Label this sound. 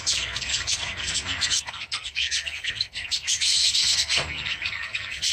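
birds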